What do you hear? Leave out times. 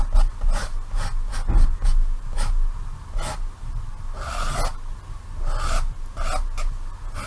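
Water-reactive pen scratching across mixed-media paper in short, repeated strokes as hair lines are sketched and darkened.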